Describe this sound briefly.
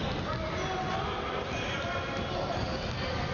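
A basketball bouncing on a hardwood gym floor during play, amid indistinct voices of players and onlookers, echoing in a large hall.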